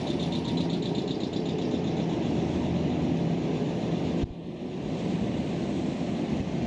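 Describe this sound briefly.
Nankai 6300 series electric commuter train pulling out of the station and gathering speed.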